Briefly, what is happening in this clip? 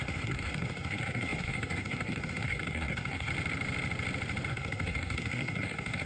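Boat engine running steadily while the boat is under way.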